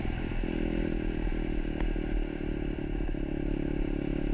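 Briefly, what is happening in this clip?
Pitster Pro 160cc pit bike's single-cylinder four-stroke engine under way.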